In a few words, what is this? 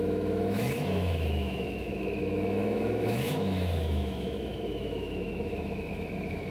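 truck engine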